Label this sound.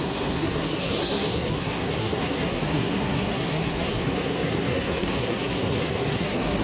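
waterfall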